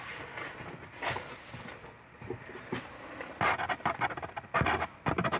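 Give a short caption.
Handling noise as a person moves about close to the camera.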